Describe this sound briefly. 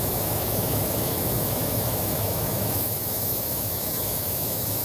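Compressed-air paint spray gun hissing as it sprays base coat in a spot repair.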